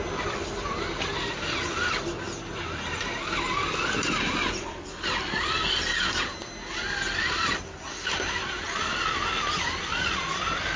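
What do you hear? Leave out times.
Traxxas Summit 1/10 electric RC truck's motor and gear drivetrain whining as it crawls over rocks, the pitch rising and falling with the throttle in short bursts with brief pauses.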